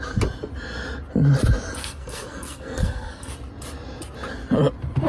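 Handling sounds inside a fridge: a sharp click at the start, then a few short clicks and brief hisses as a trigger spray bottle of cleaner is worked.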